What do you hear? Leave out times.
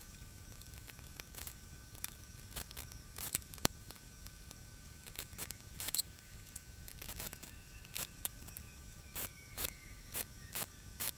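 Small sharp clicks of screws and small parts being handled against the console's metal fader panel. A few scattered clicks come first.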